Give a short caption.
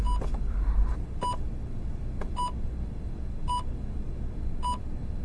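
Bedside patient monitor beeping.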